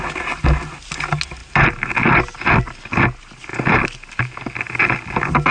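Metal tongs clattering and scraping against a small charcoal grill's grate as kebab skewers are lifted off: a quick run of short knocks and scrapes that stops near the end.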